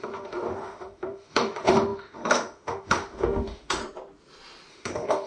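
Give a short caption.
Hand work low on a wall with a tool and a towel: a run of irregular clicks, knocks and scrapes.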